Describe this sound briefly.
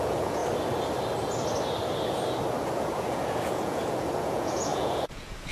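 Steady outdoor forest background hiss with a few faint, short high-pitched bird chirps.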